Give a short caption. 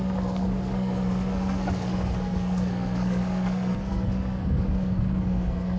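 Daihatsu Atrai kei van's turbocharged 660 cc three-cylinder engine running while the van drives, with wind on the microphone.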